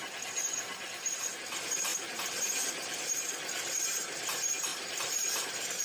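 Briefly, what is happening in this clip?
Large manual lathe machining a big cast gear.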